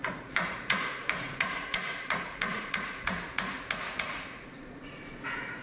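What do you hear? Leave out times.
Hammer tapping on a steel part: single strikes.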